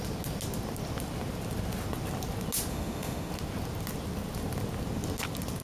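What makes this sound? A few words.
campfire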